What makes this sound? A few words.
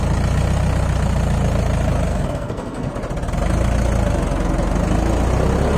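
tractor engine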